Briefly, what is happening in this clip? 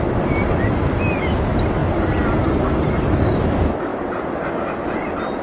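Outdoor coastal ambience.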